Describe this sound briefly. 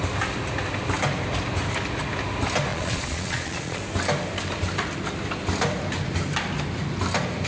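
Automatic linear cartoning machine running.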